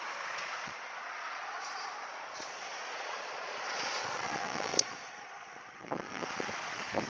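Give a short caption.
Steady hiss of city road traffic heard outdoors at night.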